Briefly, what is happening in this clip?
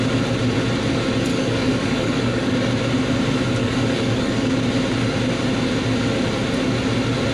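Steady low machine hum, unchanging throughout.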